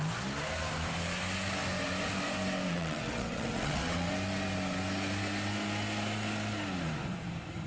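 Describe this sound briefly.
Lada Niva's engine revving hard under load on a muddy off-road track, its pitch rising and falling again and again.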